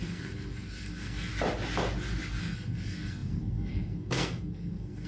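Whiteboard being wiped with an eraser: soft rubbing on the board, with two light knocks around two seconds in and a sharp tap a little after four seconds.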